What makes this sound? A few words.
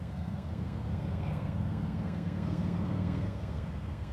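vehicle engine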